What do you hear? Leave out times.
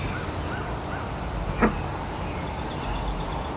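Pond-side outdoor ambience with scattered bird calls.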